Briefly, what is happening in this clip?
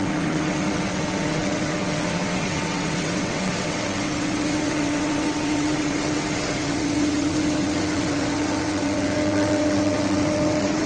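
Straw bale crushing and grinding machine, a rotary tub cutter combined with a hammer mill and driven by electric motors with a blower fan, running steadily while it grinds straw. A constant loud drone with a strong low hum.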